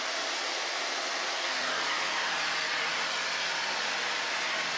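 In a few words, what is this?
belt sander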